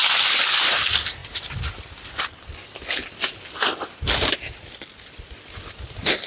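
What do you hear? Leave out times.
Banana leaves and stalks rustling and tearing as a fallen banana plant is pulled apart and cut back. A loud rustle comes first.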